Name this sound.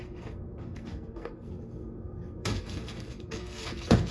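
clicks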